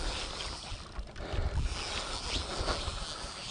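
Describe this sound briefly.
Water Killer conventional fishing reel being cranked to wind in line, a steady mechanical whirring, with low wind buffeting on the microphone.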